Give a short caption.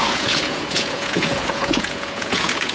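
Footsteps on wet block paving: irregular short scuffs and knocks.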